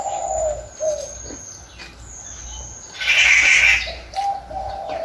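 A dove cooing in two phrases of low, falling notes, one at the start and one near the end. A brief, louder noisy crackle comes about three seconds in.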